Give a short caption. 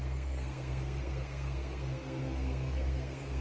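Glacial meltwater stream rushing over rocks, a steady rush with a low, uneven rumble underneath.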